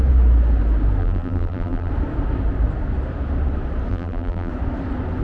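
Low rumble of a car engine running close by, loudest about half a second in and then easing to a steady level.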